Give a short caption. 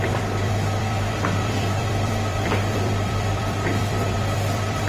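A steady low mechanical hum from kitchen machinery runs throughout. Over it come scattered soft knocks and slaps as pieces of puff-pastry dough are handled and laid on a floured worktop, a few of them sharper.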